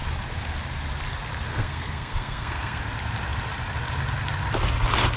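Steady splashing of a pond fountain's spray, with a run of louder clicks and knocks near the end.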